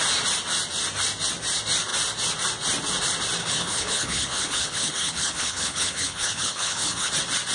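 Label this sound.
sandpaper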